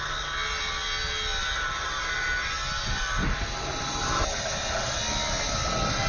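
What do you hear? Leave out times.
Angle grinder with a thin cutting disc cutting through steel plate, a steady grinding whine.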